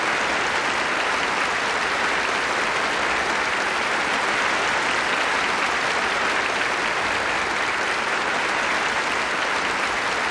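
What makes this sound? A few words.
applause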